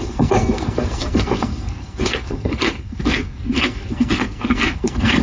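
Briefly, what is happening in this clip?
Shoemaker's knife cutting into a boot's worn rubber sole at the heel.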